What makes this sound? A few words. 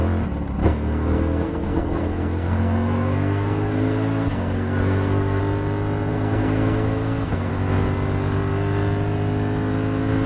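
race car engine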